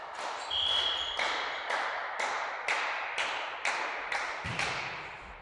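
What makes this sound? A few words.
whistle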